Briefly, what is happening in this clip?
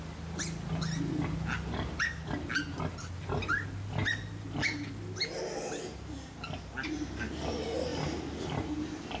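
Piglets squeaking and squealing as they jostle and suckle at a nursing sow.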